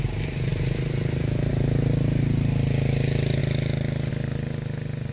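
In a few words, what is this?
motorcycle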